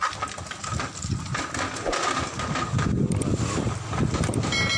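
Wheeled tyre-changing trolley rattling and rumbling as it is pulled over rough concrete, with a short bell-like ring near the end.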